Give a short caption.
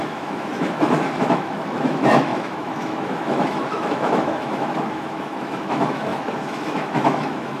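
JR Kyushu 305 series electric train running, heard from inside one of its motor cars: a steady rumble of wheels on track with irregular knocks and clatter.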